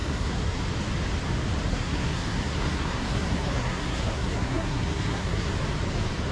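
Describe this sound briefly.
A mountain river rushing over rocks in whitewater rapids: a loud, steady rushing noise with a deep low end.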